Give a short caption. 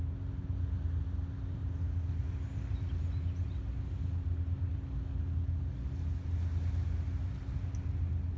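Tugboat engine heard across open water as a steady low drone with a constant hum above it, while it moves a barge.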